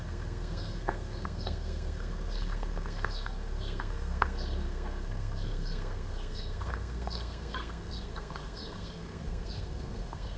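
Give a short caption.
Small birds chirping.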